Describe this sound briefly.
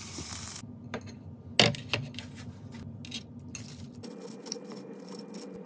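Tongs clinking and scraping against a COSORI air fryer's nonstick basket as chicken pieces and onions are stirred, in a few separate bursts of clatter.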